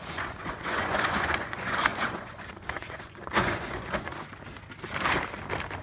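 Plastic tarp crinkling and rustling as it is pulled and tucked into place, in several surges.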